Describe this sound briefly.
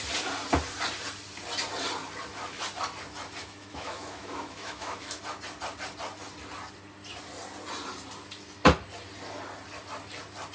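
Wooden spoon stirring and scraping through thick chili con carne in a metal pot, a continuous rubbing scrape.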